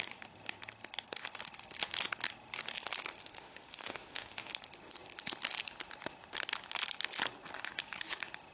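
Foil Yu-Gi-Oh! booster pack wrapper crinkling and crackling in irregular bursts as fingers pick and tug at its crimped seam, trying to tear it open; the seam does not give.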